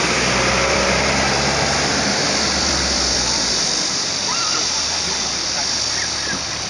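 Shallow river water running steadily over a rocky bed, with faint distant voices of people playing. A low hum underneath fades out about halfway through.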